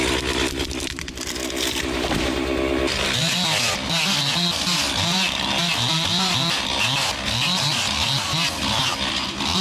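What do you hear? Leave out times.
Gas chainsaw cutting trees, the engine held at high revs through long cuts and dropping briefly in pitch between them.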